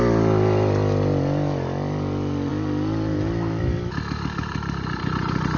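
80cc two-stroke bicycle engine running, its pitch rising and falling with the throttle. About three and a half seconds in it drops suddenly to an uneven, putt-putting idle.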